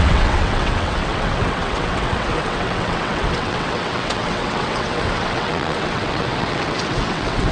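Rain falling steadily on a sailboat's deck and rigging in a thunderstorm, an even hiss with a few faint drip ticks.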